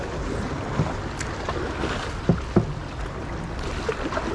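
Choppy sea water washing and splashing against the rocks of a breakwater, with wind on the microphone. Three brief sharp sounds stand out, about a second in and twice around two and a half seconds.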